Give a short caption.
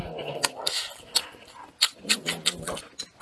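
Close-up eating sounds of a person chewing braised crucian carp: wet chewing with a rapid run of lip smacks and mouth clicks.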